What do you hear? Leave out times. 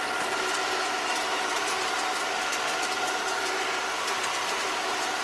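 Yanmar tractor's diesel engine and drivetrain running at a steady travelling speed, heard from inside the cab, with a steady whine and constant mechanical rattling.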